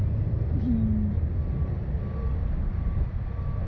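Wind rumbling on the microphone of a camera mounted on a Slingshot reverse-bungee ride capsule as it swings high in the air. There is a short laugh about half a second in and faint short beeps in the second half.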